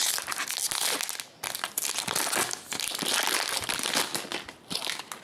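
The foil wrapper of an Upper Deck hockey card pack crinkles and crackles as it is torn open and handled. It comes in bursts, with short lulls about one and a half seconds in and again near the end.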